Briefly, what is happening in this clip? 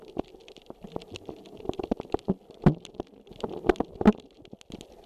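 Underwater sound picked up by a camera in its waterproof housing while snorkeling over a coral reef. Many irregular sharp clicks and crackles sound over a muffled, rumbling water hiss.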